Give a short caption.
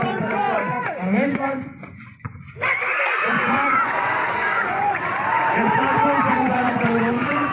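Volleyball crowd of spectators and players shouting and calling out.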